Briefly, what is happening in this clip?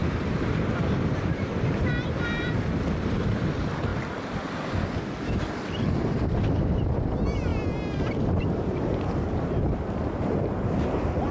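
Lake Michigan waves washing and splashing against a concrete breakwater, with wind buffeting the microphone, a steady rushing noise throughout.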